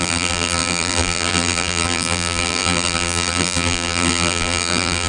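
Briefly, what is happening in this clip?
Simon 350 corrugated-board casemaker, a three-colour printer with rotary die cutter, running steadily: a continuous machine din with a steady whine and scattered sharp clicks as sheets feed through and stack.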